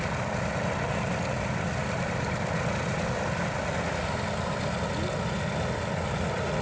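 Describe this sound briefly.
Douglas C-47 Skytrain's two Pratt & Whitney R-1830 Twin Wasp radial engines running at low taxi power, a steady, even drone.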